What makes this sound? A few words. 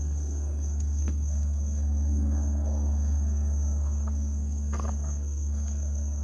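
insects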